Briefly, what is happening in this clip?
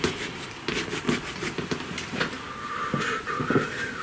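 Paintbrush scrubbing and dabbing oil paint onto an MDF board in runs of quick, scratchy strokes, with short pauses between the runs.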